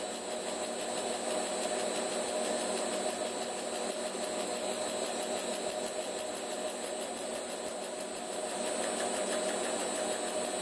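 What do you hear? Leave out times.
Gear-hobbing setup on a Rivett 608 lathe running steadily: the motor-driven hob cuts the teeth of a 15-tooth Delrin gear while a stepper motor turns the blank in step, giving a steady whine of several pitches with a fast, even pulsing in the high end.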